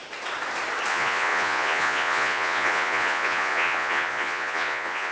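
Audience applauding: the clapping starts at once, reaches full strength within about a second, and begins to die away near the end.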